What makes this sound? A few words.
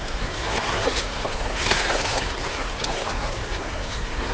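water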